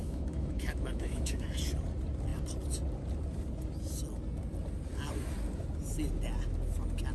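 Moving bus heard from inside the cabin: a steady low rumble of engine and road noise, with people talking over it.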